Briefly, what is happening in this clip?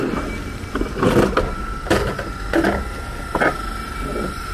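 GWR Class 387 electric train standing at a station platform.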